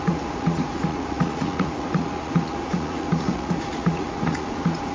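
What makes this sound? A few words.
dripping water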